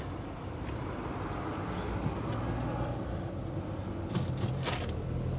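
Vending machine working to deliver a bag of gyoza dumplings: a steady mechanical hum, then a few sharp clacks near the end as the clear plastic flap of the pickup bay is lifted.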